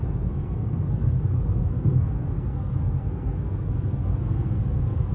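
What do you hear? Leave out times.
Steady road and engine rumble heard inside the cabin of a Citroën C3 1.0 cruising at highway speed, with tyre hiss from the wet asphalt.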